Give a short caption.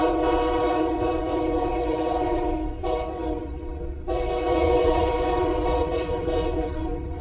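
Diesel locomotive air horn on an approaching BNSF local freight train, sounding two long blasts with a short break between them. Before the horn there is a steady low rumble.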